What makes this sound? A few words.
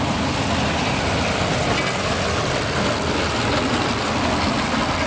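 steam truck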